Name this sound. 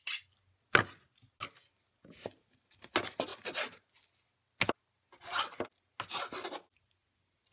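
knife sharpening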